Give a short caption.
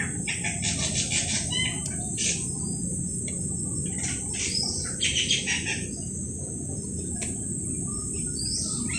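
Small birds chirping, many short high calls coming in quick clusters, over a steady high-pitched whine and a low background hum.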